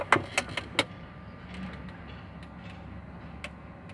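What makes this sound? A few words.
metal parts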